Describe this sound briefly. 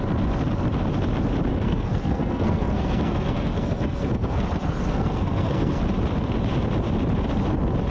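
Small motorboat's engine running at cruising speed, with wind and water rushing past the hull.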